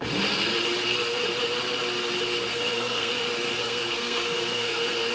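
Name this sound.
blender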